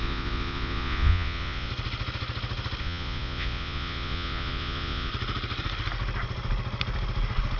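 Dirt bike engine idling with a steady, even beat, then stopping just before the end, with a couple of knocks from the bike being handled as it lies on its side.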